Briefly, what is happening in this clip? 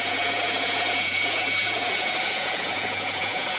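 Makita band saw running steadily, its blade cutting through an olive wood blank as the wood is fed by hand.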